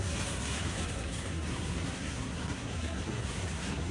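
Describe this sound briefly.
Freight train cars rolling past close by: a steady heavy rumble of steel wheels on the rails, with a few short, faint high-pitched wheel squeals.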